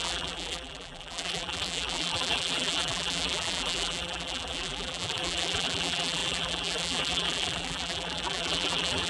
Caen, France - Rain
Normandy rain recorded under a plastic roof with Zoom H6
26 April, 15:33